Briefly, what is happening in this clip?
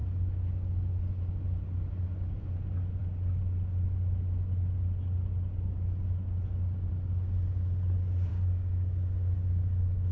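Steady low hum of an idling engine.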